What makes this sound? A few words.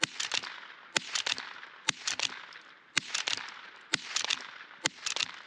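rifle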